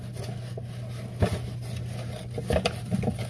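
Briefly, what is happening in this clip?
Hands working in a paper bag of bread flour: the bag rustling and crinkling while a measuring cup scoops and scrapes through the flour, heard as a string of small, irregular ticks and scrapes.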